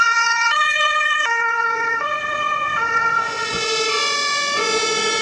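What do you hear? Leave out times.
German two-tone emergency-vehicle sirens (the alternating 'tatütata' horn) of an ambulance and a fire engine driving past.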